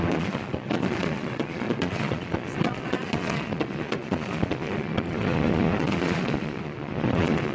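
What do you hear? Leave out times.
Aerial fireworks shells bursting in quick, irregular succession: many sharp bangs close together over a continuous din.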